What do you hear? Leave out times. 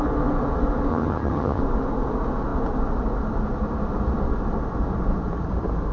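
Steady vehicle driving noise picked up by a dashcam: a continuous low rumble of engine and tyres on wet pavement.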